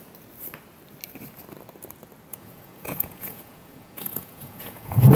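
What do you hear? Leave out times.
Light clicks and small knocks of gloved fingers handling the plastic and metal parts of a chainsaw carburetor linkage while fitting the throttle cable.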